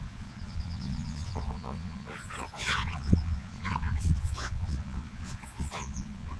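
A dog's breathing and snuffling in short, irregular bursts, over a steady low hum.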